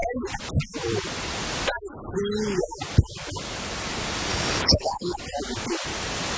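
A man speaking in a few short phrases separated by long pauses, over a strong steady hiss that slowly swells during each pause.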